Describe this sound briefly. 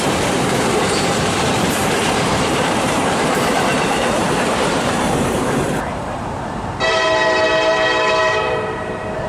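Loaded freight flatcars rolling steadily past, steel wheels clicking over the rails.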